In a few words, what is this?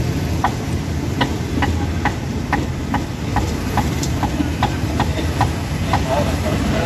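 cleaver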